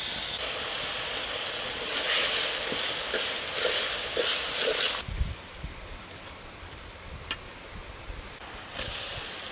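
Hot wok sizzling loudly as liquid is poured onto caramelising sugar over a wood fire. About four and a half seconds in it cuts off, giving way to a few dull knocks of a cleaver on a wooden chopping block, and the sizzling comes back near the end.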